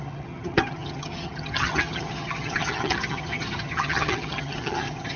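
Wooden spoon stirring broth in a stainless steel pot: liquid sloshing and swishing with many small clicks, starting about two seconds in. There is a single sharp knock just under a second in, over a steady low hum.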